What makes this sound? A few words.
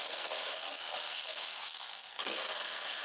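electric ratchet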